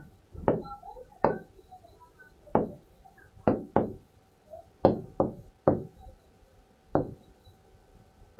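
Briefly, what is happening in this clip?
Pen tip knocking against the glass of an interactive display as letters are handwritten on it.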